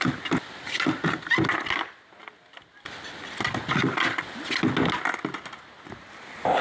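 Skateboard deck and wheels knocking and clattering on a concrete ledge and brick paving in two bursts of sharp knocks, with a short lull between them; the second burst includes the board coming down upside down on the bricks.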